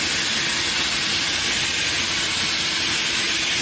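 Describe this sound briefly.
Steady hiss of an automated PVC tarpaulin eyeleting and cutting machine running.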